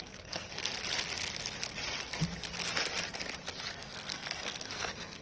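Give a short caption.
Plastic courier mailer bags crinkling and rustling as they are handled and torn open, with a few louder crackles.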